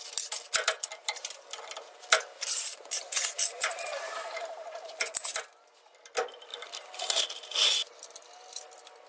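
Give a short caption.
Irregular metallic clinks, taps and rattles of hand tools and loose steel parts being handled during work under a pickup's rear axle.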